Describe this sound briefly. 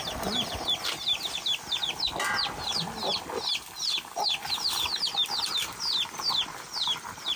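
Chickens calling.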